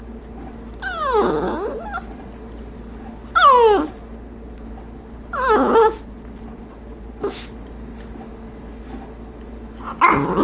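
Schipperke dog 'talking': four drawn-out whining yowls a couple of seconds apart, most sliding down in pitch, with a short faint one between.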